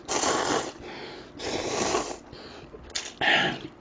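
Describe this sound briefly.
A person slurping instant ramen noodles close to the microphone.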